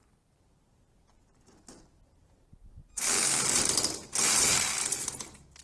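Power saw cutting in two short runs of about a second each, with a brief pause between them.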